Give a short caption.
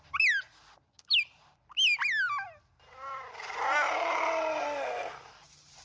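Cheetah calling: a run of high, bird-like chirps sliding down in pitch.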